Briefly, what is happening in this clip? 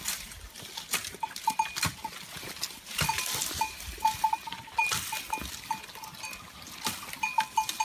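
Sheep bells clinking irregularly as a flock of sheep moves and feeds, mixed with sharp snapping and rustling of shrub twigs and leaves being browsed.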